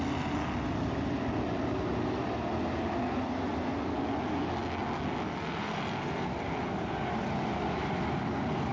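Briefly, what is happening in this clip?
V8 engines of a pack of BriSCA F1 stock cars running around an oval, the engine note rising and falling as the cars accelerate and lift off.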